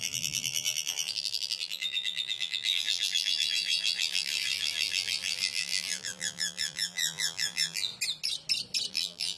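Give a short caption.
Fischer's lovebird giving a long ngekek trill.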